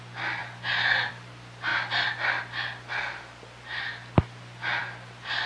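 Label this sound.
breathing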